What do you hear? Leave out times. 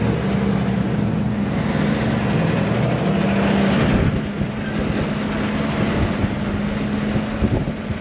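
Kenworth semi truck's diesel engine running at low speed.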